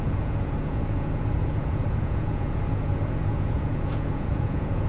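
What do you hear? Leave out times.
Isuzu NPS 4x4 truck's diesel engine idling steadily with the vehicle stopped, a constant low hum.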